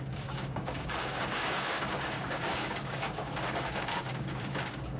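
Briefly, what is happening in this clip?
Peugeot 205 rally car's 1.9-litre four-cylinder engine at stage pace, heard from inside the cabin, with the revs rising and falling a few times over loud, constant road and tyre noise.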